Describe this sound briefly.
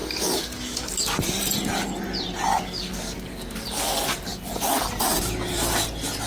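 A Doberman pinscher sniffing and panting at close range, in short, irregular rasping bursts.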